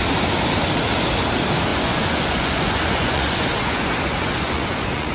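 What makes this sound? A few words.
waterfall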